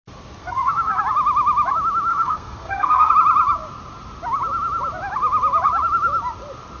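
Common loon giving its wavering tremolo call in four quavering phrases, the last ending a little before the close.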